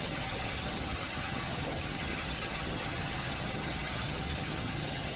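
Steam locomotive hissing steam loudly and steadily, over the low rumble of a train moving slowly through the station.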